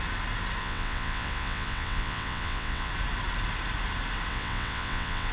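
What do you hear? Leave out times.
Helicopter in cruise flight heard from inside the cabin: a steady low rumble of rotor and engine with a constant high whine over it.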